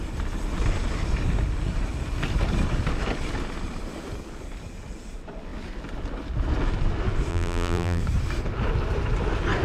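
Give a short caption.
Wind buffeting the camera microphone as a mountain bike rolls fast down a gravel flow trail.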